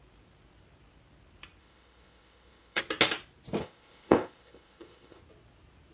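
A cluster of sharp clicks and light knocks from handling a camera prism finder and setting small metal tweezers down on a wooden desk, about two and a half to four seconds in, the last the loudest; a few faint small ticks follow.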